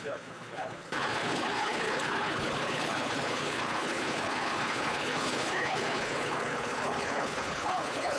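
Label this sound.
engine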